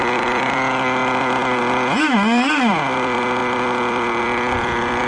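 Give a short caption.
Two-stroke glow-fuel engine of a radio-controlled model boat with a K&B outboard leg, running at a high, steady pitch.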